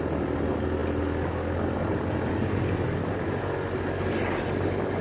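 Motorcycle engine running steadily as the bike is ridden, a constant low drone mixed with wind and road noise.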